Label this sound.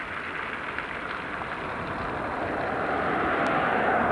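traffic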